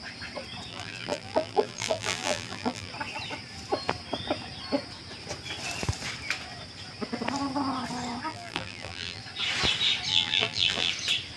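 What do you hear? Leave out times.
Backyard chickens clucking.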